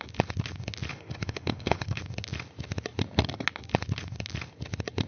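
Blue medical-gloved hands rubbing and pressing close to the microphone: a dense, irregular stream of crinkly clicks and rustles.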